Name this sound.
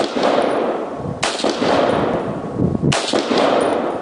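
rifle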